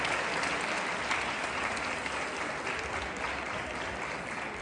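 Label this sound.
applause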